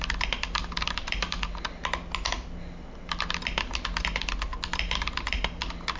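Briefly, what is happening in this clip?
Fast touch typing on a Tofu 60 mechanical keyboard with a brass plate, lubed and filmed Everglide Dark Jade switches and blank PBT OEM keycaps.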